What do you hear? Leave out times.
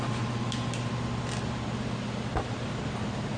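Steady low machine hum, with a few sharp clicks.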